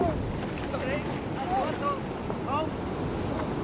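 Surf washing and breaking around the wading men, with wind buffeting the microphone and a few short calls over it.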